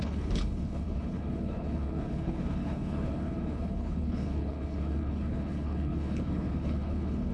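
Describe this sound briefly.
Diesel engine of a JCB wheeled excavator running steadily under load, heard from inside the cab while the hydraulic dig arm works the bucket in the excavation.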